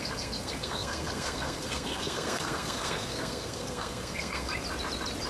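Small birds chirping and singing, many short quick calls overlapping, over a faint outdoor hiss.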